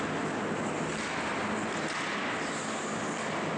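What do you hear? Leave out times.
Ice hockey game sound on an indoor rink: a loud, steady rushing noise, with hissy scrapes of skates on the ice coming and going.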